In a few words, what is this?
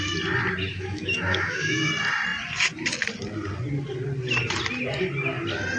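animal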